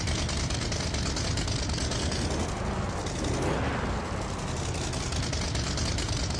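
Motor vehicle engines running loudly with a rapid, rough pulse. A vehicle drives past close by about halfway through.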